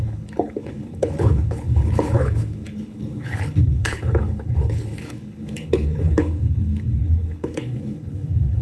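Metal spoon stirring thick ogbono soup in an aluminium pot: a low churning through the soup, with irregular clinks and scrapes where the spoon meets the pot's sides.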